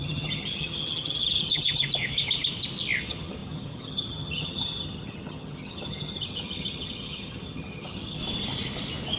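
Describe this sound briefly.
Songbird singing.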